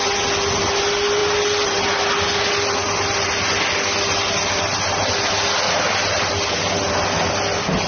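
Vacuum cleaner running steadily as its wide nozzle is drawn over a cat's fur: a constant motor whine under a broad hiss. A brief knock comes about seven and a half seconds in.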